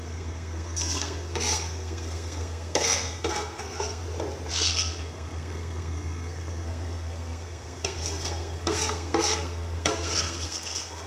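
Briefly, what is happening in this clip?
Metal spoon scraping and clinking against the inside of an aluminium cooking pot as thick chicken and potato masala is scooped out, in repeated bouts of scrapes, over a steady low hum.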